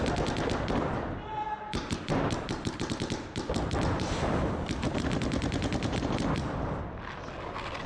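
Paintball markers firing rapid strings of shots, about ten pops a second at their fastest, heaviest from about one and a half to four and a half seconds in.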